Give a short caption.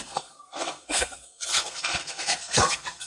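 Packing foam rubbing and scraping against the inside of a plastic acrylic cover in irregular strokes.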